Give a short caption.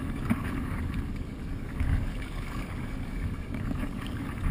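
Kayak paddle strokes and water splashing and lapping along the hull, over a steady low rumble of wind on the microphone.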